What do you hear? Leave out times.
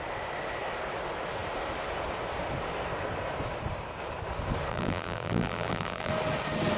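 Intermodal container freight train passing on an electrified main line.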